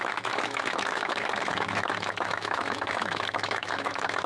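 Crowd applauding: many hands clapping densely and steadily.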